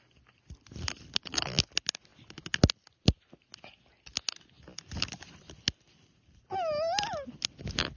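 Dogs playing close to the microphone: scuffling and sharp knocks, and one short whine, rising then falling in pitch, about six and a half seconds in.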